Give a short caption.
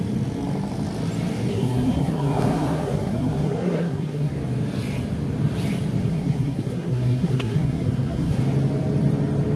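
Steady engine and road noise from a vehicle riding through light town traffic, with motorcycles around it. Early on, a passing engine's pitch falls.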